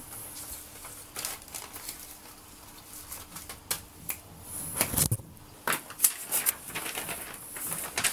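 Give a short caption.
Sheets of paper being handled and shuffled on a tiled floor: irregular crisp rustles and crinkles.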